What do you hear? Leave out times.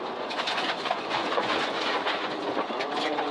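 Mitsubishi Lancer rally car's engine working hard at speed, heard from inside the cabin, its pitch rising and falling several times. Over it a steady roar of tyres on gravel, with many sharp ticks of gravel and stones striking the car.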